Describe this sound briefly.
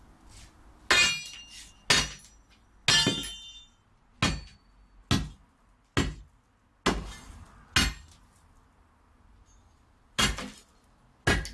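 Steel digging bar driven down again and again into stony ground at the base of a fence post.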